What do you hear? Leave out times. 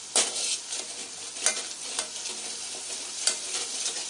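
A spice paste of Kashmiri red chilli powder and fennel sizzles in hot mustard oil in an aluminium pot while it is stirred with a steel spoon.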